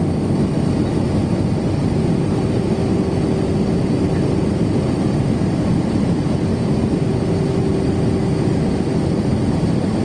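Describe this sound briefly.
Airbus A319 cabin noise on the approach: steady engine and airflow roar heard from a seat over the wing, with a steady hum running through it.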